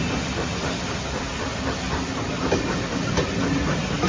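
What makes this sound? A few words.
steam train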